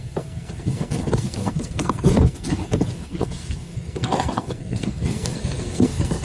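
Irregular clicks and knocks of car interior plastic trim being handled around the glovebox, with a louder thump about two seconds in and two sharp knocks near the end.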